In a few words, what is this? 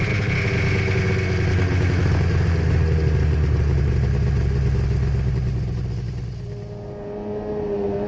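snowmobile engine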